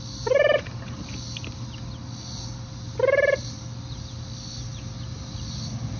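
Young chickens calling: two loud, short calls about three seconds apart, over faint scattered cheeping.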